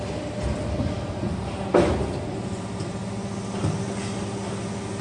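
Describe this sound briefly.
Cap injection moulding machine running through its cycles: a steady machine hum with a held tone that comes and goes.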